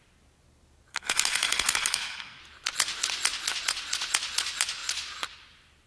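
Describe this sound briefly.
Four bursts of rapid clicking, like typewriter keys, with silent gaps between them.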